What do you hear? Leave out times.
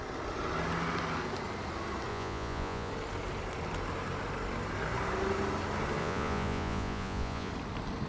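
A road vehicle running.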